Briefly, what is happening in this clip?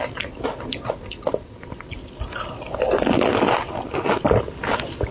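Close-miked chewing of pani puri: crisp fried puri shells crunching and wet chewing with many small irregular clicks.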